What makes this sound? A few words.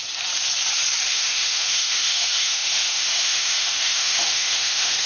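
frying food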